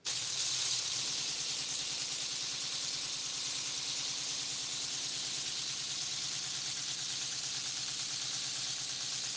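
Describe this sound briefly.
Lego pneumatic inline-12 scotch-yoke engine running: a steady hiss of compressed air venting through its valves over a fast, even clatter of plastic pistons and cranks.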